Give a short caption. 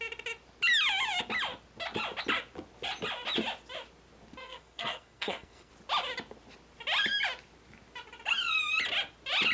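A super-squeaky chicken dog toy squeaking again and again in irregular bursts of high, wavering squeals as a small dog bats at it, with short pauses between bursts.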